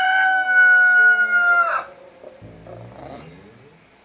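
Rooster crowing: the long held final note of a cock-a-doodle-doo, ending with a short drop about two seconds in. A quieter low rumble follows about a second later.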